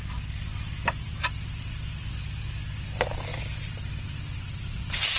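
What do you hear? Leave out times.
Garlic frying quietly in a nonstick pan, with a metal spatula scraping and tapping the pan.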